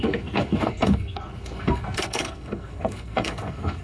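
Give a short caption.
Ratchet wrench with a 17 mm socket working a seat-belt anchor bolt loose.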